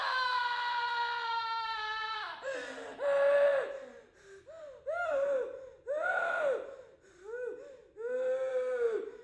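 A woman wailing and sobbing: a long cry that falls steadily in pitch ends about two and a half seconds in, then breaks into a string of short, halting sobs, each rising and falling in pitch.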